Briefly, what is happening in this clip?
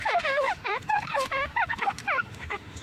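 Grey francolins (titar) calling.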